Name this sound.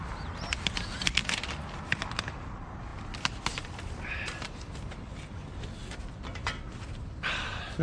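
fishing gear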